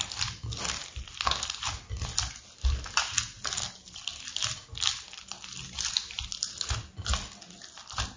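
Hands kneading a shaggy durum-wheat dough in a glass bowl: irregular pressing, squeezing and pulling noises as the dough is worked, with a few dull thuds among them.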